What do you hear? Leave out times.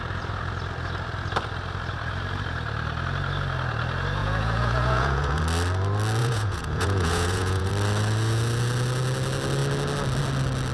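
Suzuki Bandit motorcycle's inline-four engine running at steady, low revs under way.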